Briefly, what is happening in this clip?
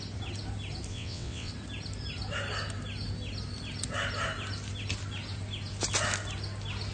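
Outdoor ambience.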